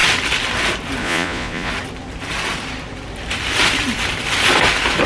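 Tissue paper rustling and crinkling as it is handled and stuffed into a gift bag, with a few louder crinkles, the loudest near the end.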